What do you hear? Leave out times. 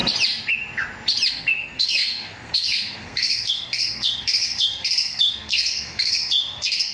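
Caged long-tailed shrike (cendet) singing loudly and without pause: a rapid, unbroken chatter of short chirps.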